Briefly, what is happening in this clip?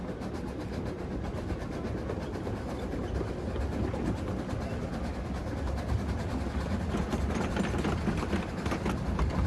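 Small narrow-gauge steam locomotive running with its train, heard from the carriage behind.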